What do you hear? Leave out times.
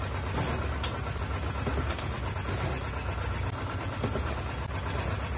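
Homemade mini excavator's engine running steadily while its hydraulic dozer blade is lowered to the ground and raised again.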